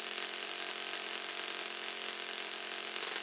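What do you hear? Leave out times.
Saito FA-56 four-stroke glow engine spinning a 12x6 wooden propeller during a tuning run: it runs steadily at a lower speed.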